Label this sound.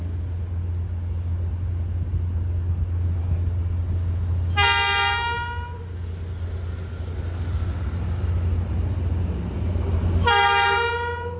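train horn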